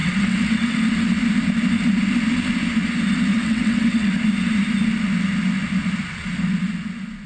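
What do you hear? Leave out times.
Wind rushing over the microphone of a camera carried down a groomed ski slope at speed, with the sliding hiss of snow underfoot.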